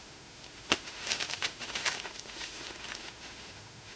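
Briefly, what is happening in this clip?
Dry sticks and dead leaves crackling and rustling as firewood is gathered by hand.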